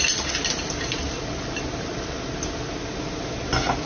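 Frozen mixed seafood tipped from a glass bowl into a pan of boiling tomato and potato stew: a clatter of pieces landing at the start, then a steady sizzle and bubble from the pan. A couple of light knocks near the end.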